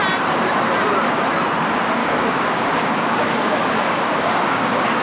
Recording of buses passing on their route, some teenagers shouting in the area, the chatter from pedestrians, and a loud motorcycle riding by.